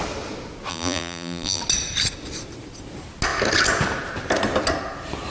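Light metal clinks and clicks of milling-machine tooling being handled as a 5/8-inch end mill is fitted into the spindle, with a quick cluster of ringing clinks about one and a half seconds in and a few sharp clicks in the second half.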